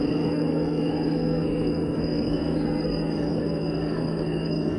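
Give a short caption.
A steady motor hum, with a thin high whine above it.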